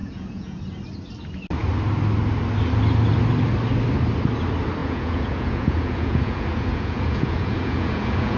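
Steady road traffic noise from cars driving on the road below, a continuous rush with a deep rumble that starts suddenly about one and a half seconds in, after quieter outdoor background.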